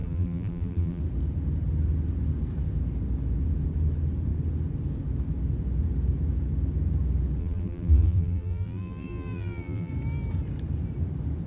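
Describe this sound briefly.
Low, steady rumble of an Airbus A380's engines and runway roll, heard inside the cabin during the takeoff run.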